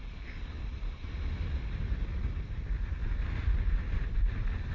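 Wind buffeting the camera microphone in an uneven low rumble, with water washing faintly around the kayak.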